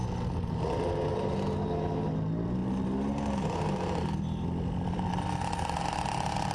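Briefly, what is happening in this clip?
Small gas engine of a stand-up Go-Ped-style scooter running under way, its pitch wavering with the throttle.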